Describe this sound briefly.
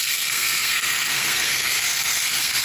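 Tomato sauce hitting browned ground beef in a hot frying pan, sizzling.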